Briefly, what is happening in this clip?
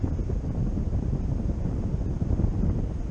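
Wind from a paraglider's flight rushing over an action camera's microphone: a loud, continuous low rumble that swells and eases.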